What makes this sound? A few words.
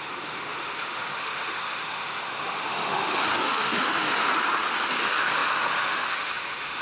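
ocean waves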